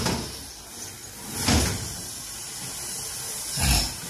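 A wooden stirring stick working thick water fufu in a metal cooking pot on a gas burner, with three dull thumps about two seconds apart.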